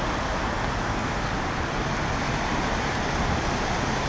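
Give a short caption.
Steady city traffic noise.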